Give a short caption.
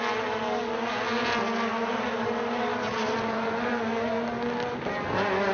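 Rallycross race cars running hard around the track.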